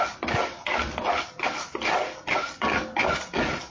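A spoon scraping around a kadai in quick repeated strokes, about two or three a second, stirring chana dal and urad dal as they roast in a little oil over low heat.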